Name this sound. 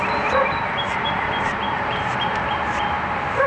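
dog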